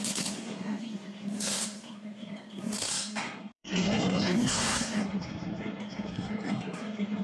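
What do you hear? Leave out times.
Welding steel profile legs onto a stainless-steel washing-machine drum.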